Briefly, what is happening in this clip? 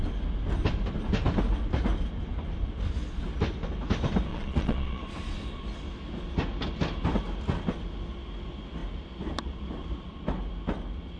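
Bombardier Talent 2 (class 442) electric multiple units passing, wheels clicking rhythmically over rail joints and points.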